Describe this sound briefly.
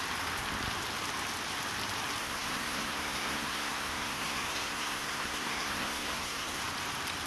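Steady rain falling on trees and grass, an even hiss throughout.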